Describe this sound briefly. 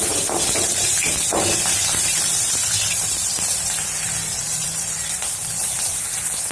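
Oil sizzling in a metal kadai as peanuts, shallots, dried red chillies and curry leaves fry.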